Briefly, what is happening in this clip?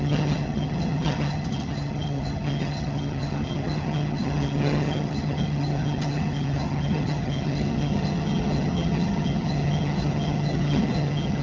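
Steady running noise inside a moving diesel railcar: an engine drone with wheels rumbling on the rails.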